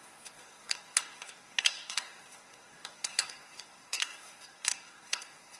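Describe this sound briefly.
A hand spanner clinking on the steel flange nuts of a Ferguson FE35's rear axle housing as they are run up and tightened by hand: a string of sharp metallic clicks, some single and some in quick clusters, at irregular spacing.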